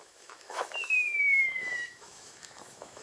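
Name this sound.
beeper collar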